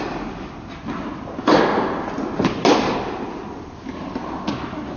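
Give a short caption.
Tennis ball being struck by rackets during a rally, sharp pops that echo through a large indoor hall.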